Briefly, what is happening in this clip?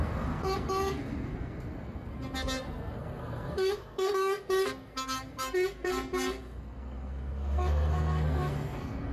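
Lorries sounding multi-note air horns as they pull past.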